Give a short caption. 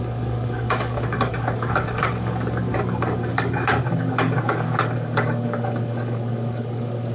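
Wire whisk clinking and scraping against a glass mixing bowl as thick brownie batter is stirred, in irregular taps with a few louder knocks, over a steady low hum.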